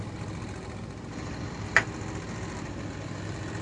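A steady low machine hum, with a single sharp click about one and a half seconds in.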